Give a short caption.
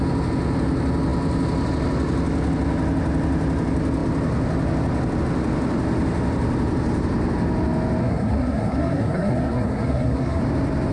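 Diesel engines and machinery in a cargo ship's engine room running loud and steady, with a whine that comes and goes.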